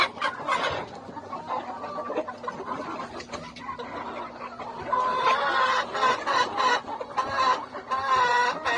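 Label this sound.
chickens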